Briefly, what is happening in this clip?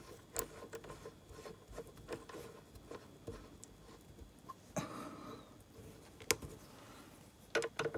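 Light metallic clicks, taps and rubbing as a drill bit is changed in the chuck of a small mill-drill.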